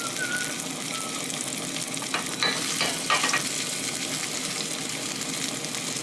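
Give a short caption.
Food sizzling and frying in a hot pan on the stove.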